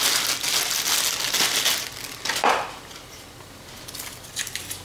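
Packaging rustling and crinkling as a camera accessory is unwrapped, with a sharp click about two and a half seconds in. After that, quieter handling with a few faint ticks.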